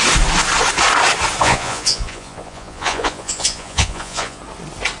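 Paper wrapping crinkling and tearing as a package is unwrapped by hand: a dense crackle for about the first two seconds, then scattered crackles and taps.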